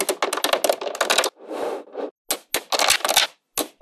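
Small magnetic balls clicking and snapping against one another in quick irregular runs of clicks, with a brief softer, noisier stretch just before the halfway point.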